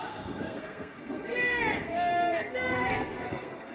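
Baseball players shouting long, drawn-out calls of encouragement during fielding practice, several voices overlapping and rising and falling in pitch, with one call held steady about two seconds in.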